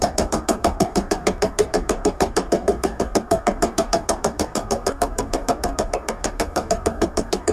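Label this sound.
tapping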